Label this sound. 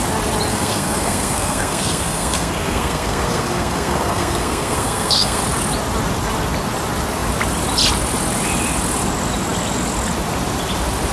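insects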